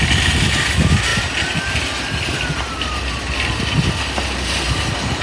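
Steady distant rumble of a JetBlue Airbus A320-232 airliner with IAE V2500 turbofans passing high overhead, heard as an even outdoor roar. A faint tone slides up and back down twice.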